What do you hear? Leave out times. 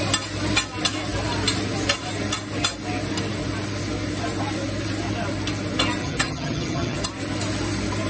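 Chicken and vegetables sizzling on a hibachi flat-top griddle while a metal spatula clicks and scrapes against the steel.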